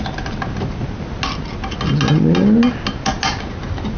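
Screwdriver turning long screws by hand into a lock's steel backing plate: scattered small metallic clicks and taps, a brief rising tone a little after two seconds, and two sharp clicks about three seconds in.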